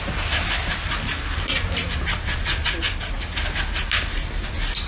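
Paintbrush swishing and stirring watery paint mixed with washing-up liquid in a plastic palette well: faint rubbing, with a few light clicks of the brush against the palette, the sharpest about four seconds in.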